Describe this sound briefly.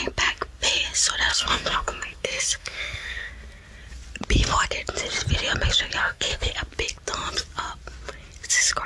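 A woman whispering close to the microphone, in short runs of words with pauses.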